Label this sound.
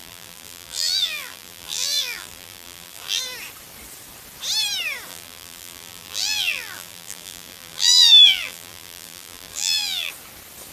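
kitten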